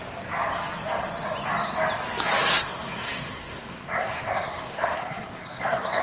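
Belgian Malinois barking faintly and repeatedly, about two barks a second, with a pause in the middle. A single sharp knock about two and a half seconds in is the loudest sound.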